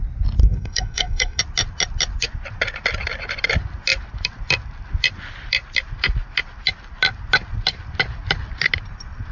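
Thin clear ice being tapped repeatedly, giving sharp glassy ticks with a bright ring, about four a second. A short scraping patch comes about two and a half seconds in, and the ticking stops about eight and a half seconds in.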